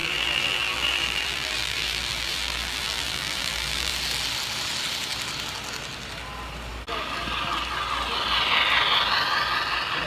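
Model train running on layout track: a diesel locomotive rolls past with wheel and motor noise and a steady high tone. After an abrupt cut about seven seconds in, a string of freight cars rolls by, louder, with wavering high-pitched tones.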